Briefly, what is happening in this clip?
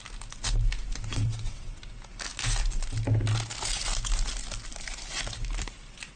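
Foil trading-card pack wrapper being torn open and crinkled by hand, with irregular crackling and sharp clicks.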